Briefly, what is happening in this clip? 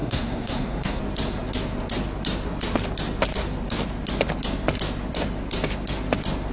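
Newton's cradle clacking.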